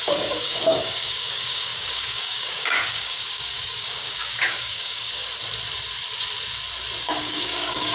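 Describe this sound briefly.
Browned onion pieces frying in hot oil in an aluminium pressure cooker, a steady sizzle with a steel ladle stirring and scraping, clinking against the pot in quick runs.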